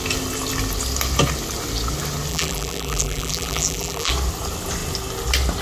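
Sliced onions frying in oil in a steel pot, a steady sizzle, with a few sharp taps and clicks of cooking utensils against the pot as the food is stirred.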